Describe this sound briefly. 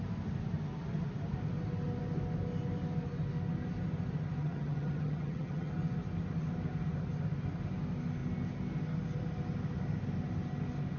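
Hitachi Zaxis 350LC excavator's diesel engine running steadily while it works, heard from inside the operator's cab, with fainter whining tones coming and going over the low drone.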